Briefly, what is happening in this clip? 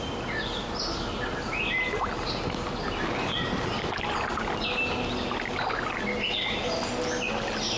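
Outdoor ambience with birds chirping throughout, broken by intermittent handling sounds.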